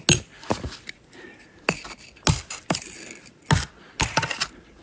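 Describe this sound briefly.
Axe chopping and splitting firewood into kindling on a wooden chopping block: a long, irregular string of sharp knocks and cracks as the blade strikes and the wood splits.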